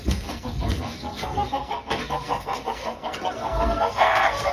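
Chickens clucking, with one louder call about four seconds in and a few low thuds.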